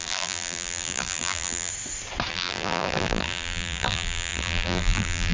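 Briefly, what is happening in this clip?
A large knife chopping into the fibrous husk of a mature coconut resting on a wooden stump, to split the husk open.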